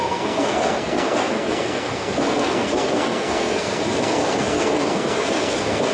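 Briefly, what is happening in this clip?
Odakyu 60000 series MSE Romancecar electric train pulling away from a standstill. Its traction motors whine in several steady tones that slowly rise in pitch and grow louder as it accelerates.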